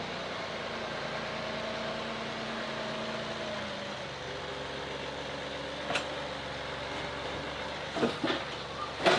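John Deere compact tractor's diesel engine running as the tractor pulls away from its detached backhoe, with a few sharp metal clunks in the second half, the loudest about nine seconds in. The engine speed rises near the end.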